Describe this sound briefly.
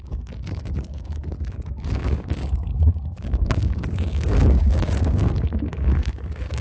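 Camera microphone underwater in a swimming pool, sealed in a plastic bag: a loud muffled rumble of moving water with many small crackles and knocks of the bag rubbing against the microphone.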